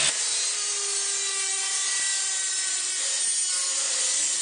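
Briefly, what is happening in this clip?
Angle grinder with a cut-off wheel cutting through steel sheet.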